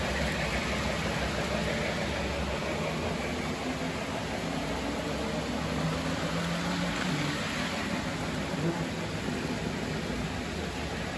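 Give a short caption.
Model train running on its layout track: a steady motor hum with the rumble of wheels on rail.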